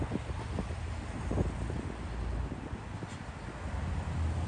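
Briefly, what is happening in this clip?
Road traffic on a multi-lane city street, cars driving past.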